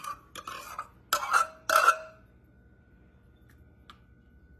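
Metal cup scraping and clinking against kitchenware while scooping a thick strawberry gelatin mixture. Four quick strokes in the first two seconds; the last one rings briefly.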